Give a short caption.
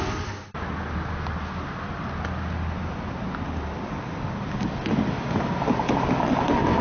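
Street traffic with wind buffeting the microphone.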